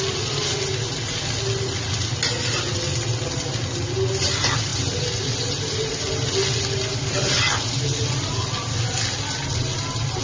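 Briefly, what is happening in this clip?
Boiled rice sizzling in hot ghee with cloves and cardamom as it is stirred in the pot.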